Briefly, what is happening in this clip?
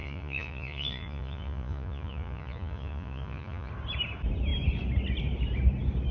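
Birds chirping in short, repeated calls over a steady low outdoor rumble.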